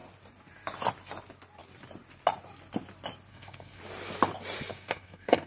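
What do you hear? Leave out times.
Fired clay bricks clacking and knocking together as they are stacked by hand onto a brick-carrying frame.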